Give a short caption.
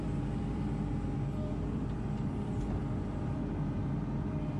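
Compact track loader's diesel engine running steadily under work, heard from the operator's seat in the open cab, as the ASV RT-40 digs with its bucket.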